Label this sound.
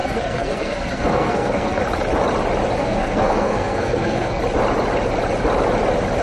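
stream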